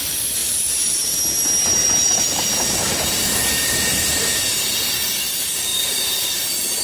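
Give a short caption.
Norfolk Southern mixed freight train's cars rolling past: a steady rumble and clatter of steel wheels on rail.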